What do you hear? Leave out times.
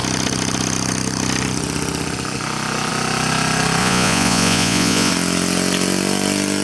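Open scroll compressor with its shell top removed, run on a variable-speed drive.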